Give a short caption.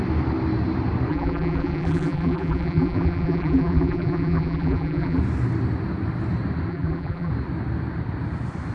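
Airliner's jet engines running as it rolls along the runway, a steady low rumble that holds throughout.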